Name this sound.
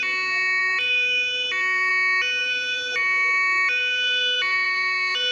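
siren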